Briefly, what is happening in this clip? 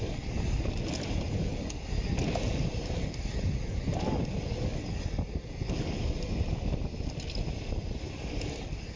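Mountain bike rolling fast down a dirt trail: a steady low rumble of tyres on dirt with scattered rattles and knocks from the bike, mixed with wind on the helmet camera's microphone.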